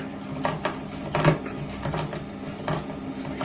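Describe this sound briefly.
Hand screwdriver driving wood screws into small pieces of wood: faint, irregular clicks and small knocks as the screws are turned in and the pieces shift on the bench.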